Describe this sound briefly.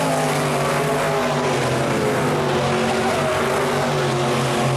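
A field of USRA B-Modified dirt-track race cars running laps at racing speed, several V8 engines heard at once.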